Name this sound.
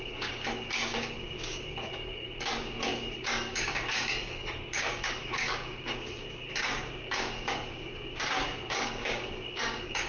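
plastic parts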